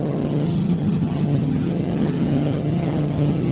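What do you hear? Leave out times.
Lamborghini Gallardo's V10 engine running at low speed.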